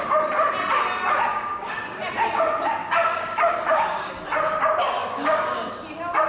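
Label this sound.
dog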